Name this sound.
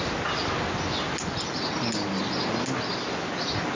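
scissors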